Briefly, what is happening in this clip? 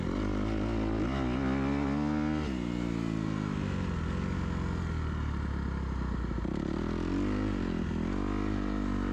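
A motor vehicle engine running.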